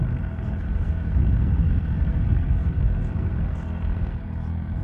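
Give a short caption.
A winch engine runs steadily while hoisting a man-riding cage up a mast on its cable.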